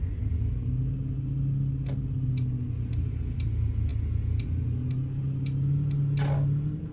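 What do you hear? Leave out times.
Steady car engine and road rumble heard inside the cabin.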